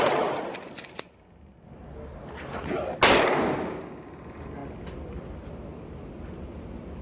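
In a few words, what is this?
pistol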